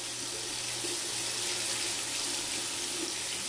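Steady rushing, rustling noise right against the microphone, ending in a sharp knock: something rubbing close on the mic.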